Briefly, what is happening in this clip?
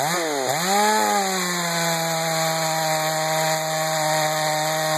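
Ported 38cc Earthquake two-stroke chainsaw cutting through red oak.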